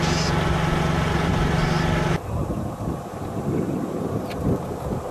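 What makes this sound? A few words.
car engine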